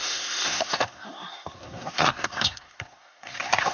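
Shopping bags rustling and items knocking together as they are gathered up out of a car: a burst of rustling at the start, then several sharp knocks and clicks.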